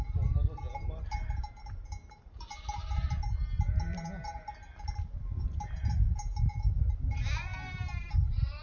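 Sheep bleating, several calls in turn with a long wavering bleat near the end, over a low rumble.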